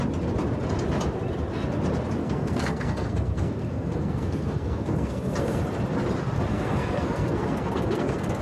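Riding in a spinning Tilt-A-Whirl car: a steady rumble and rattle of the ride in motion, with a busy patter of small clicks and clatters.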